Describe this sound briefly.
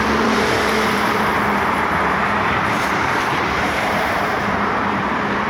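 Road traffic on a town street: cars and a light truck passing.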